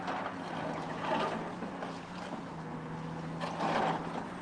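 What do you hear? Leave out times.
Caterpillar 345C L excavator's diesel engine running steadily under hydraulic load while its concrete crusher jaws crunch through reinforced concrete. Irregular cracks and crashes of breaking concrete and falling rubble ring out.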